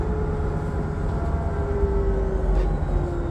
Sound effects > Vehicles
2007 New Flyer D40LFR Transit Bus (Voith transmission) (MiWay 0735)
I recorded the engine and transmission sounds when riding the Mississauga Transit/MiWay buses. This is a recording of a 2007 New Flyer D40LFR transit bus, equipped with a Cummins ISL I6 diesel engine and Voith D864.5 4-speed automatic transmission. This bus was retired from service in 2025. This specific bus has an odd-sounding transmission that produces a lower pitched noise when in 3rd gear, similar to the transmissions on Mosgortrans' LiAZ-5292 buses in Moscow. Mosgortrans bus 07343 sounds fairly similar to this clip of MiWay 0735.
bus, cummins, d40, d40lf, d40lfr, driving, engine, flyer, isl, mississauga, miway, new, public, ride, transit, transmission, transportation, truck, voith